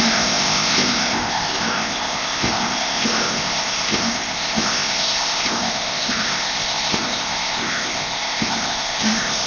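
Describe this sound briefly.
Steam locomotive letting off steam.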